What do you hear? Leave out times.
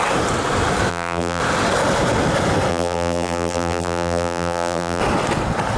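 Skateboard wheels rolling over concrete.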